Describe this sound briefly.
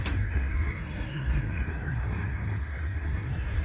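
Birds chirping faintly and intermittently in the background over a steady low ambient rumble.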